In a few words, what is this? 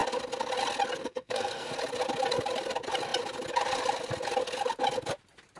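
hand saw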